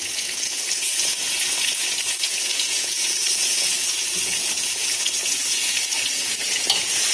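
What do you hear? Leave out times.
Raw chicken pieces sizzling in hot oil with fried onion, garlic and ginger in a wide steel pan, a steady frying hiss, while being stirred with a perforated steel skimmer and spatula.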